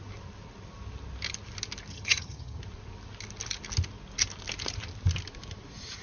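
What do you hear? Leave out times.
Light, scattered clicks and taps of a metal fork against a foil-lined baking tray as pieces of baked chicken are turned over.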